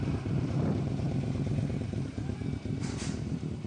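Many motorcycle engines running together in a long line of bikes: a dense, steady, low rumble, with a short hiss about three seconds in.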